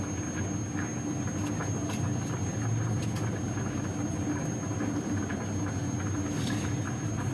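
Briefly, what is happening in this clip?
Steady low rumble of a lit gas burner under a boiling pot of spaghetti, with scattered light clicks and taps of tomatoes being cut and de-seeded at the counter.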